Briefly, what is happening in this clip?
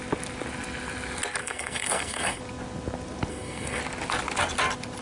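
Scattered light clicks and short rustles of fishing gear being handled on a boat deck.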